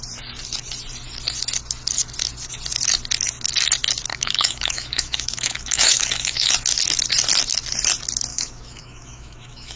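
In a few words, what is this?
plastic crinkling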